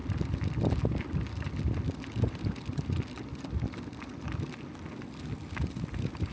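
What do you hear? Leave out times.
Bicycles riding on a gravel path: a steady low rumble of wind and tyres, with many small ticks and rattles from the gravel and bike.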